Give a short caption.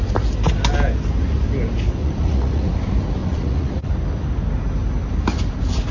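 Tennis balls struck by rackets on an outdoor clay court.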